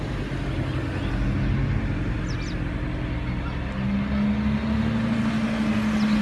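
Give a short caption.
Lotus sports cars rolling slowly past at low revs.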